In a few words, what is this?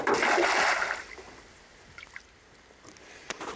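cast net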